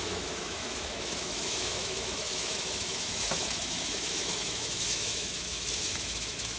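Zipline trolley rolling along the steel cable: a steady whirring hiss with a low rumble of wind on the microphone.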